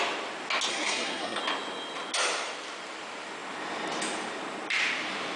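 A handful of sharp metallic knocks and clanks from sheet-metal cabinet parts being handled and fitted, each with a short ringing tail. The loudest comes about two seconds in and another near the end.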